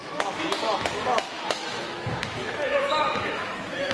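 Basketball being dribbled on a hardwood gym floor: a series of sharp bounces about every third of a second, thinning out about two and a half seconds in, over background crowd voices.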